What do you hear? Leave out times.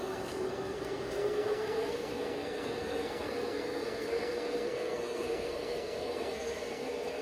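A radio-controlled construction model runs with a steady mechanical hum and a motor whine.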